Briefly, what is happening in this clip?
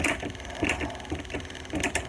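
Hand screwdriver being turned on a screw in a block knife sharpener's mount.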